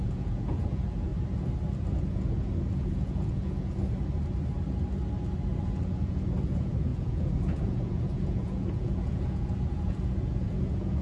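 MRT Yellow Line rubber-tyred monorail train running at speed between stations, heard from inside the carriage: a steady low rumble with a faint even whine over it.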